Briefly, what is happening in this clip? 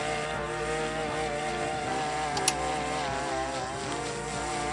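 Brush cutter engine running under load while a shredder blade cuts through grass and weedy stems; the engine pitch rises and dips as the blade bites.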